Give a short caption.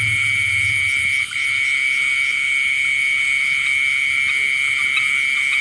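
Steady night chorus of insects and frogs: an unbroken high-pitched trilling made of several held tones.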